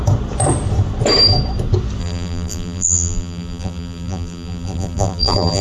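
Small repair tools and phone parts handled on a work surface: a few light clicks and taps, some with a short high metallic ping, the sharpest about two and a half seconds in.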